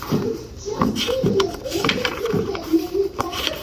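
Pages of a small paper notebook being turned by hand: a series of soft paper flicks and rustles. Faint wavering voice-like sounds run underneath.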